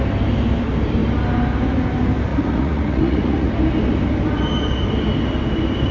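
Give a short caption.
Steady rumbling din of a railway station platform, with the sound of trains standing at the platforms and brief high squeals now and then.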